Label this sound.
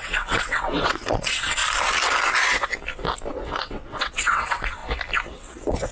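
ice chewing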